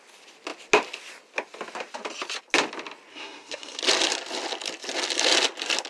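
Rustling and crinkling, with a sharp knock about half a second in and a busier, louder run of crackling from about halfway through.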